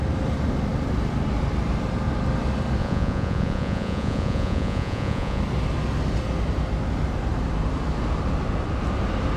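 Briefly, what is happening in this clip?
Steady road traffic noise, strongest in the low range, with a constant hum through it.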